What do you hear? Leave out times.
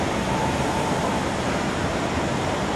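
Steady, even rushing noise of an SMRT C751B train standing at the platform, its air-conditioning and auxiliary equipment running.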